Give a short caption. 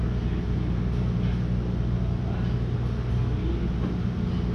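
Steady machine hum with a few sharp knocks scattered through it.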